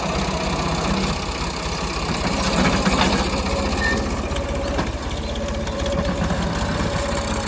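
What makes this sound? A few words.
tractor engine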